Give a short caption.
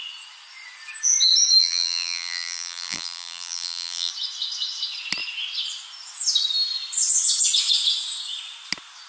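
Birds singing.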